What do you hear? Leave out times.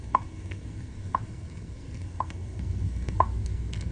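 Record-player playback of the top end of a test-record frequency sweep (15,000 cycles and up), whose tone lies above what is heard.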